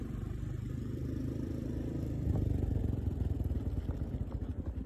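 ATV engine running as it rides across packed snow. It swells briefly about two and a half seconds in, then eases off near the end, so that its separate firing beats come through as it slows toward idle.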